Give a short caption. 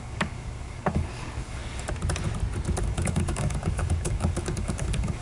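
Typing on a computer keyboard: two runs of rapid key clicks, with a few single clicks before and between them.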